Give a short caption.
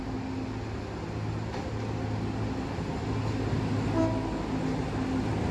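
Diesel engine of a rail track maintenance machine running with a steady hum, growing louder as the machine rolls in along the platform.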